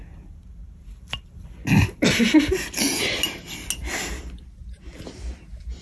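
A metal spoon scraping and clinking against a ceramic plate as it cuts through soggy cake, with a single click about a second in and a busier run of scrapes and ticks in the middle. A brief vocal sound comes about two seconds in.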